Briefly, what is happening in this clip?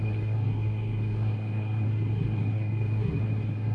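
Cabin noise inside a McDonnell Douglas MD-88 taxiing, its tail-mounted Pratt & Whitney JT8D engines running steadily at low power: a strong low hum with a thin high whine above it.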